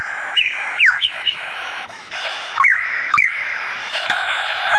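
Lyrebird singing loud whistled notes: a rising-and-falling whistle, then a string of quick downward-sweeping notes about half a second to a second apart, and another arched whistle near the end.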